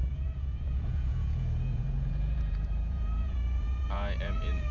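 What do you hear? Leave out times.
Alfa Romeo Alfetta engine heard from inside the cabin while driving.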